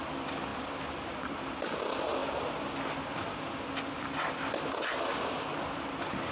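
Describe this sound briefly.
Tennis balls struck with a racket in a steady drill.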